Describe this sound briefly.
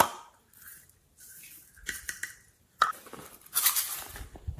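Plastic cosmetic containers clicking and tapping against a glass dish as glitter, sequins and eye shadow are shaken and knocked out onto slime. The sound is irregular clinks and short rattling bursts with pauses between them.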